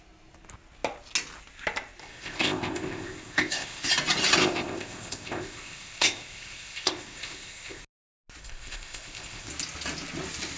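Food frying in hot oil in an iron kadai: a sizzling hiss with the clicks and scrapes of a flat metal spatula stirring against the pan. The sizzle is loud at the start and fades. It cuts out briefly about seven and a half seconds in, then comes back loud and fades again.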